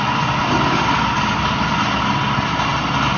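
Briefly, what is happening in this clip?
Steady mechanical hum, an unchanging drone with a faint steady high tone over it.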